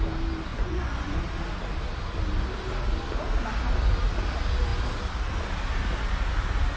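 Outdoor street ambience: a steady low rumble under an even background hiss, with faint voices of passers-by.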